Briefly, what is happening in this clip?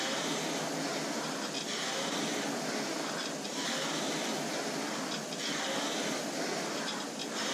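Air-resistance indoor rowing machine worked hard at 2K-test pace.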